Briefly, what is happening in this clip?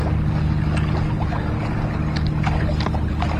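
Sea water washing against a rocky shore under a steady low hum, with a few faint light clicks.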